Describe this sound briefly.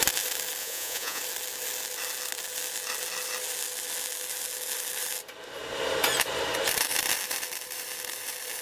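Wire-feed (MIG) welder running on steel square tubing, welding caps onto the tops of the supports: the steady crackling hiss of the arc over a steady hum.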